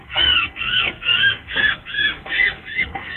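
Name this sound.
bulbul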